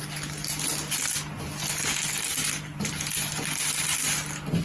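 Cardboard jigsaw puzzle being broken apart by hand, the pieces rustling and clicking against each other in an irregular patter.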